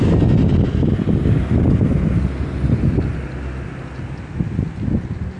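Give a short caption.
Wind buffeting the microphone.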